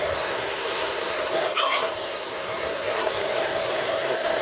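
Vacuum cleaner running steadily, a constant motor whine over a rushing hiss, with its floor head close to the puppies. Just before two seconds in, a Czechoslovakian wolfdog puppy gives one short, wavering whimper.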